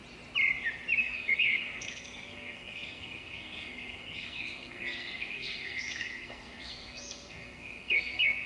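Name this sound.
bird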